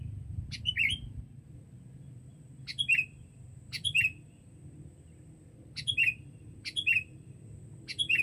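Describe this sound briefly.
Sooty-headed bulbul calling loudly.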